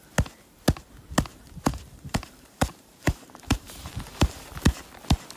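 Gloved hand tapping on a snow shovel blade laid flat on top of an isolated snow column, loading it in a compression test of the snowpack. The taps come as evenly spaced knocks, about two a second.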